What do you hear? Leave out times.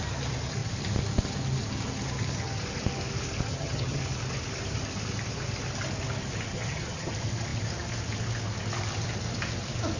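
A steady, even hiss like running water, with a low hum underneath.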